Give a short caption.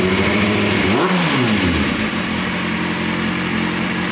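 2003 Kawasaki ZX-6R's inline-four engine breathing through a Shark Conic aftermarket exhaust, idling and revved in quick throttle blips that rise and fall.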